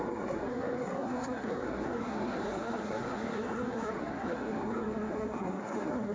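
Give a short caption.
Moscow metro 81-765 'Moskva' train heard from inside the car.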